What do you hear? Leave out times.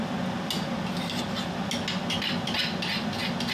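Kitchen utensils knocking on cookware and dishes while pesto is spooned in with the pasta. There is a sharp clank.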